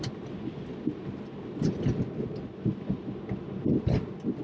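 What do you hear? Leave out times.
Steady low road and tyre noise inside a Tesla Model 3's cabin while driving, with irregular small knocks and rattles.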